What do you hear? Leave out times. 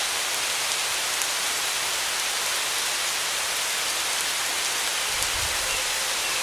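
Steady, even rain-like hiss.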